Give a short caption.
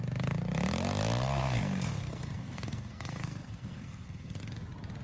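Trials motorcycle engines idling and being blipped in short revs as riders climb log steps.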